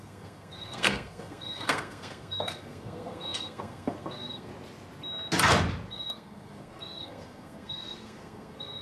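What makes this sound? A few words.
patient monitor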